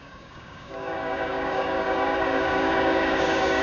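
Air horn of the locomotive leading a CSX empty coal train, sounding one long steady multi-note chord that begins about half a second in and is still held at the end, a warning for the grade crossing.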